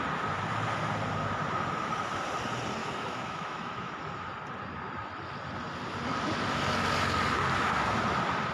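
Steady motor-traffic noise with a faint steady high whine. It grows louder from about six and a half seconds in and eases off near the end, as a vehicle passes.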